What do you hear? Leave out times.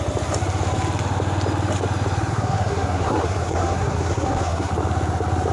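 Motorcycle engine running at a steady, even speed while being ridden, heard close up from the bike.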